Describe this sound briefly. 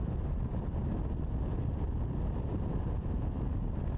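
BMW car on the move: steady road and wind noise.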